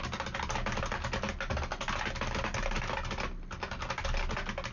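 Typing on a computer keyboard: a quick, uneven run of key clicks, with a short pause a little past halfway.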